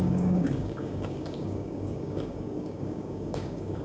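A person chewing fresh dates, with faint mouth clicks and one sharper click about three and a half seconds in. A steady low hum stops under a second in.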